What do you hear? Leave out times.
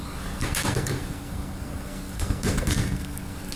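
A few sharp clicks and taps as Neocolor II wax pastel crayons are handled in their metal tin and set down on the table. Between the clicks come short scratchy strokes of a pastel on paper.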